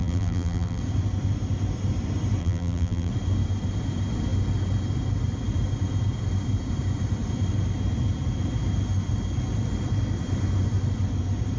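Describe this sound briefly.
Steady cabin noise inside a McDonnell Douglas MD-88 airliner on final approach: a low rumble of airflow and its rear-mounted Pratt & Whitney JT8D turbofans at approach power, with faint steady high whines over it.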